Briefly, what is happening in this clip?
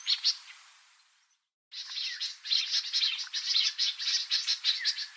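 Yellow-breasted apalis calling.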